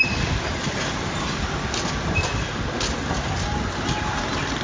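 Steady low rumble of street traffic, with one sharp knock of a butcher's knife on a wooden chopping block just after the start and a few faint clicks later.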